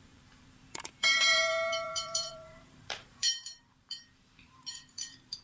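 A few sharp clicks, then a clear bell-like ring about a second in that rings on for about a second and a half before fading, followed by more clicks and light taps.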